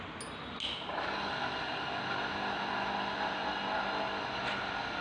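Bench-mounted electric motor with a drill chuck on its shaft switched on with a click about a second in, then running with a steady hum while it spins a Bosch common-rail injector control valve being lapped in green grinding paste to reseat it, a cure for heavy injector back leakage.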